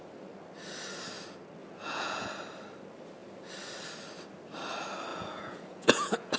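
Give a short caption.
A man breathing deeply in and out through his mouth, about five long breaths, on request for a stethoscope check of his chest.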